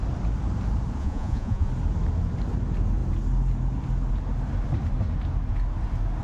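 City street ambience dominated by a steady low rumble of passing road traffic, with a few faint scattered ticks.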